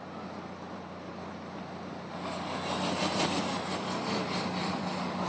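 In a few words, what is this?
pickup truck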